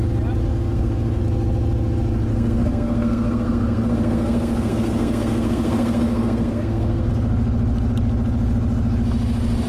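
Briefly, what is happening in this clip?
1990 Chevrolet Corvette's V8 running under way, heard from inside the cabin.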